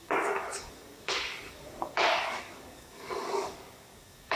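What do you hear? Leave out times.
Chalk on a chalkboard: a series of about seven short, separate taps and strokes, each starting sharply and fading quickly, as points are marked and a parabola is drawn.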